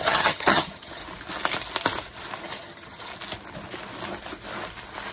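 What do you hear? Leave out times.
Packaging crinkling and rustling as a parcel is unwrapped by hand.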